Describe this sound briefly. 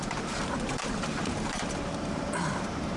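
2002 GMC Sonoma ZR2 pickup's 4.3-litre V6 running steadily as the truck drives a dirt trail, heard from inside the cab. About half a dozen short sharp knocks and rattles come through as it goes over the rough trail.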